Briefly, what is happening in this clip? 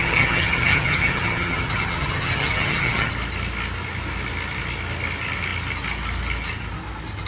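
Tractor diesel engine running steadily as the tractor drives away, its low hum growing fainter. After a sudden cut, louder tractor engine and road traffic noise from close behind a moving tractor, with a short loud burst just after the cut.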